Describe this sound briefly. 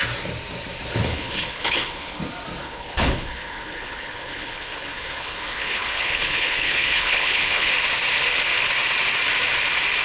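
A metal fork scrapes and knocks against a steel pot, stirring chopped onions into frying chicken over a sizzle.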